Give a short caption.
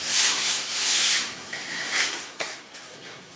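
Sanding the shaped body plug at the car's tail.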